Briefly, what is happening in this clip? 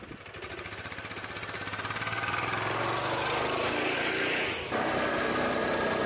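Kawasaki Mule 610 utility vehicle's small single-cylinder engine running as it drives, its pitch rising and falling, with several abrupt jumps in level.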